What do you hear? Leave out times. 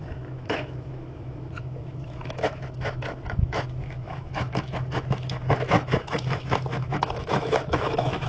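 Thick freezer frost being scraped off with a plastic scraper and with fingers. It starts as rapid short scratchy strokes and moves to longer continuous scrapes with brief pauses between them. A steady low hum runs underneath.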